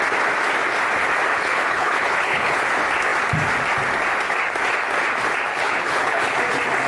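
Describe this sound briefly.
Audience applauding steadily with many hands.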